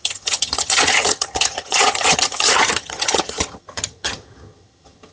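Foil wrapper of a Pokémon trading card booster pack being torn open and crinkled as the cards are pulled out. The crackling stops a little over four seconds in.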